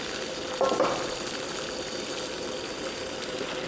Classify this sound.
Sound effects > Objects / House appliances